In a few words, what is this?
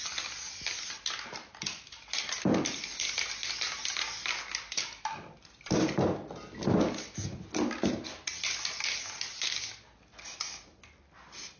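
spray paint can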